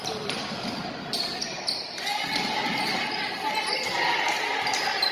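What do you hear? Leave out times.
Basketball being dribbled on a hardwood gym floor during a game, with players', coaches' and spectators' voices carrying through the echoing gym.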